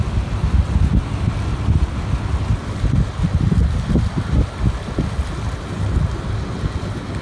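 Wind buffeting the microphone in uneven gusts, a low rumble that swells and drops every second or so.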